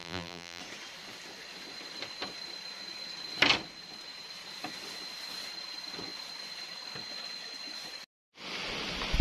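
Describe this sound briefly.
Sharp knocks of a machete chopping bamboo slats, in irregular runs.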